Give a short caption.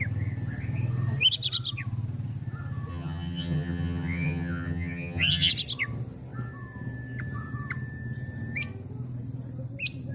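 Oriental magpie-robin singing.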